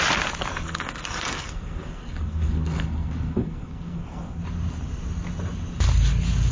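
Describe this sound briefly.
Potting soil pouring from a plastic bag into a concrete urn planter.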